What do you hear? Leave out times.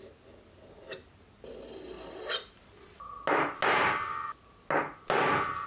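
A small bench milling machine running, its twist drill boring a hole into a hot-rolled steel block held in the vise, with a steady motor drone and cutting noise.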